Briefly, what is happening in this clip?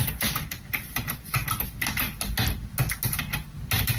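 Typing on a computer keyboard: fast runs of keystrokes.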